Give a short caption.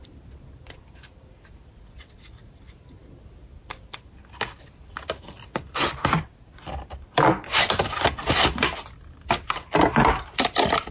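A cardboard box is slid open and its packaging handled.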